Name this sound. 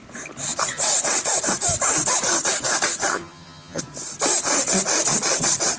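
baby breathing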